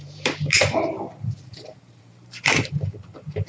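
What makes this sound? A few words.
cardboard box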